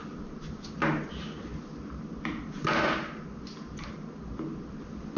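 Small flathead screwdriver prying at the plastic toe hook of a Burton Step On binding, working it loose from the base plate: three sharp plastic clicks, the loudest about halfway through, with faint small ticks and scrapes between.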